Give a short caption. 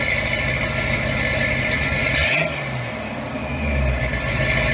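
A 1967 Mustang Shelby GT500 'Eleanor' V8 running steadily as the car drives along the road.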